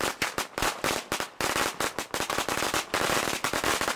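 Firecrackers going off in a rapid run of sharp cracks. A few separate bangs come first, then from about one and a half seconds in they fire almost continuously.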